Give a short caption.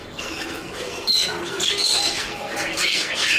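Budgerigars chattering with many short, high-pitched chirps and squawks, one after another.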